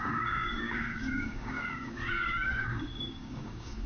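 Two faint, drawn-out animal calls in the background. The second call rises and falls in pitch.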